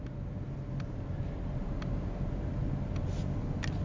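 Inside a moving car on a wet road: a steady low rumble of engine and tyres, with a few scattered light ticks.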